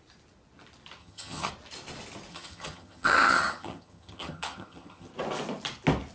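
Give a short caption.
German Shepherd puppy shifting around inside a wire dog crate: a run of rustling, scraping and rattling.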